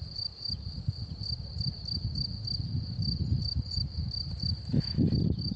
crickets in a field